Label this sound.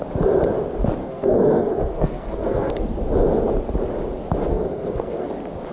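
footsteps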